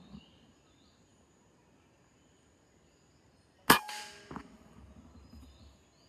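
A single shot from a PCP air rifle about three and a half seconds in: one sharp crack followed by a brief ringing that dies away within about half a second.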